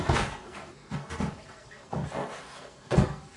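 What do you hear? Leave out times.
Kitchen handling noises.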